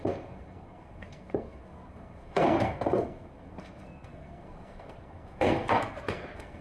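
Firewood knocking and clattering as pieces are handled and dropped: two single wooden knocks, then two loud clusters of several knocks each, about three seconds apart.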